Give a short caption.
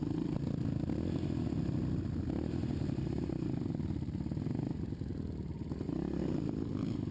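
Dirt bike engine running steadily under load as the bike is ridden along a rough enduro trail.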